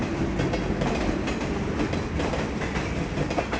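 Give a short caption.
Freight train of boxcars, tank cars and container flatcars rolling past close by: a steady rumble with wheels clicking over rail joints.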